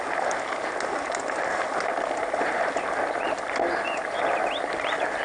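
Mountain bike descending a rough dirt singletrack: a steady rumble and rattle of knobby tyres on dirt and stones, with scattered clicks of chain and loose stones and one sharp knock a little before four seconds in. A few brief high squeaks follow around the knock.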